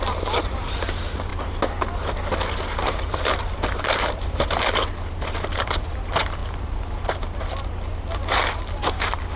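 Crisp romaine lettuce leaves crackling and rustling in short irregular bursts as a freshly cut romaine heart is handled and its outer leaves worked loose, over a steady low wind rumble on the microphone.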